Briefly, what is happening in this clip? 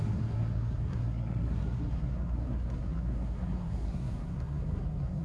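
Engine of a revived barn-find Suzuki Swift hatchback running as the car is driven slowly, its pitch rising and falling gently under light throttle.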